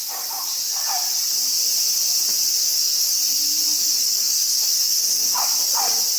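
A steady, high-pitched chorus of summer insects: a continuous, unbroken shrill drone, with faint brief voices in the background.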